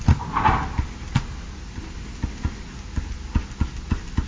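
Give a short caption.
Stylus writing on a tablet screen: a string of small taps and clicks.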